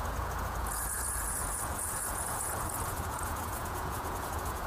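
Wind buffeting the microphone with a steady low rumble, with light rain ticking. A brief higher hiss comes in about a second in and fades out a couple of seconds later.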